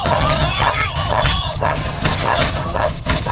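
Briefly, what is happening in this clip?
Film chase soundtrack.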